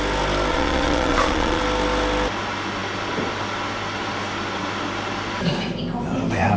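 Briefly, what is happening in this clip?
Espresso machine pulling a shot.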